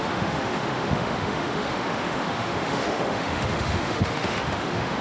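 Steady rush of a fast-flowing river, with a single short knock about four seconds in.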